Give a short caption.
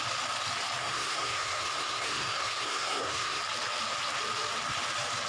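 Potatoes and masala sizzling steadily as they fry in oil in a kadai.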